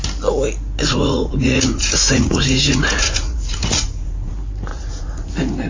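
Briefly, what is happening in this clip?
Small plastic and metal parts of a Mini 4WD model car being handled and fitted by hand.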